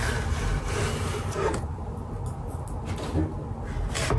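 Kitchen knife slicing a zucchini lengthwise into thin slices on a wooden cutting board: faint soft cutting and rubbing, with one sharp knock about four seconds in.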